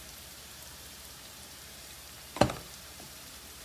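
A pan of peppers sizzling steadily in the background, with one sharp knock about two and a half seconds in.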